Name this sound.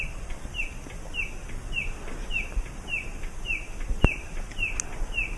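bird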